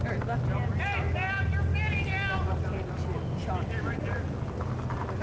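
Shouting voices on a lacrosse field, players and onlookers calling out, with a cluster of high calls about one to two seconds in, over a steady low rumble.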